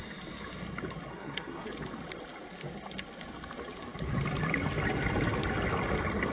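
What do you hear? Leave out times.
Scuba diver breathing through a regulator underwater.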